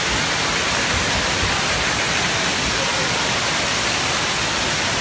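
Steady loud rush of water spraying and pouring down over a water-park play structure, an even hiss with no breaks.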